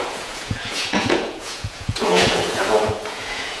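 A few light knocks and some rubbing as a PVC pipe and a cloth are handled on top of a wooden barrel.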